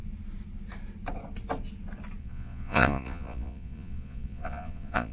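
Scattered light clicks and cracks, with one louder knock about three seconds in, over a low steady rumble: flaking body filler and rusted sheet metal being picked at by hand.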